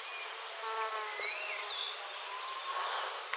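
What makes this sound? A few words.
redstart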